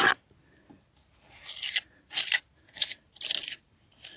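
Small steel trowel scraping and pressing gritty lime mortar into the joints of a brick panel. It starts with one louder scrape, then after a pause come four or five short scraping strokes.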